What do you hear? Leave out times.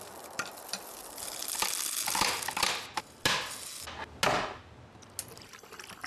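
Espresso-making sounds.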